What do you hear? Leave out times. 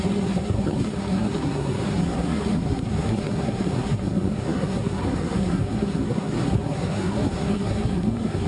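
Drone's electric motors and propellers humming steadily, heard from the camera on board.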